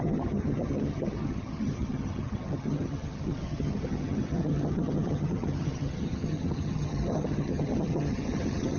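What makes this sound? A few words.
wind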